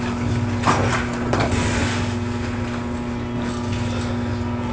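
Clothes rustling as trousers are pulled on and jeans are handled, with two short rustling bursts about a second in, over a steady hum.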